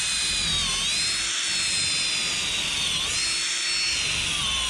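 Cordless drill with a 1/4-inch bit boring a pilot hole through asphalt shingles into the stud beneath, running steadily. Its high whine sags in pitch and recovers about three times as the bit loads up in the wood.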